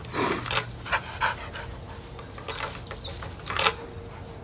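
Dog panting faintly in a few short, breathy puffs, most of them in the first second and a half and one more near the end.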